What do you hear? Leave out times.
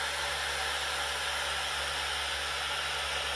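Dual-action orbital polisher with a foam pad running steadily against car paint, a continuous whirring hiss, buffing cutting polish into black paint to take out remaining micro scratches.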